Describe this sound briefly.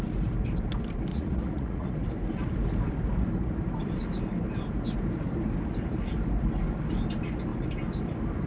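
Steady engine and road rumble inside a moving taxi's cabin, picked up by a dashcam microphone, with scattered small clicks throughout.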